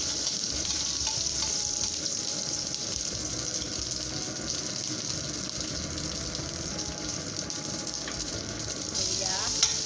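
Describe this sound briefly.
Pork, ginger and garlic frying in hot oil in a steel wok.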